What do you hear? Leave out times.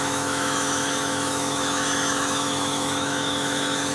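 Pressure washer running with an MTM foam cannon, spraying snow foam onto a car wheel.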